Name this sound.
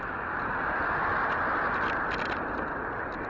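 wind noise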